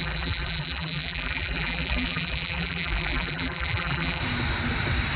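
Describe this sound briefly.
Jet trainer's twin turbofan engines running: a steady high whine over a low rumble.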